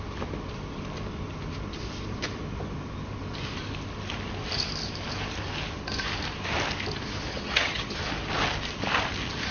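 A gloved hand squishing and mixing wet dumpling filling of chopped kimchi, chives, tofu, raw egg and flour in a stainless steel bowl. Irregular squelches start about three and a half seconds in and grow louder.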